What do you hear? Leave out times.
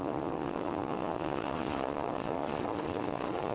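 Ducati Monster 1100 EVO's air-cooled V-twin heard from on board at track pace, its revs climbing and falling through gear changes and braking for corners, with wind rush over the microphone.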